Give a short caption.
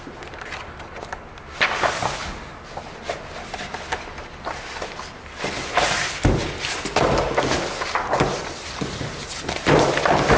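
Pages of a picture book being turned and handled: rustling.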